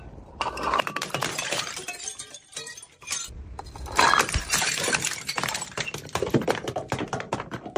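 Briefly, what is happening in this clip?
Glass bottles tumbling down concrete steps and smashing.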